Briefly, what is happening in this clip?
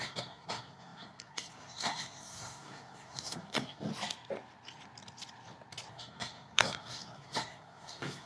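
A sheet of white origami paper being folded and creased by hand: irregular crisp crackles and rustles.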